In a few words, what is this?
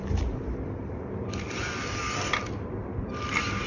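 toy motor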